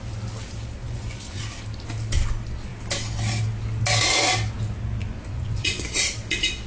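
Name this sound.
spoon and pot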